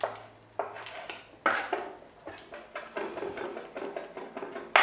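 Kitchen clatter of dishes and utensils: a few sharp knocks and clinks, then a quicker run of small rattling clicks in the second half, with a loud knock near the end.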